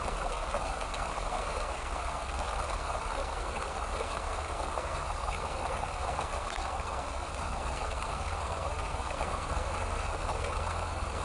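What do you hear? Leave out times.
Rain-swollen runoff rushing steadily down a rocky cascade.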